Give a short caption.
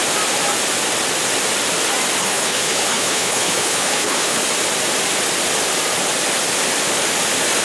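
Waterfall pouring down over rocks: a steady rush of falling, splashing water.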